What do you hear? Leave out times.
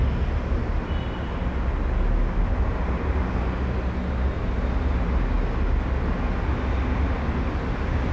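Residential room tone: a steady low rumble with a hiss, slowly swelling and easing.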